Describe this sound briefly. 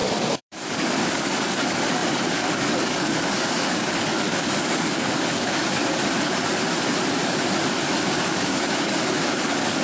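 Small waterfall pouring over a mossy rock ledge into a pool: a loud, steady rush of falling and churning water.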